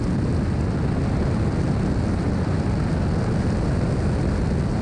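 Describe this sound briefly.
Steady, loud drone of a Cessna 182R in flight: its 300 hp Continental IO-550-D six-cylinder engine and propeller blended with a rush of wind over a camera mounted outside the airframe, without change.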